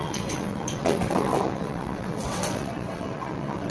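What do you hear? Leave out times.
Metal parts of an antique kerosene Stirling fan's stand clinking and clicking as they are handled and fitted together.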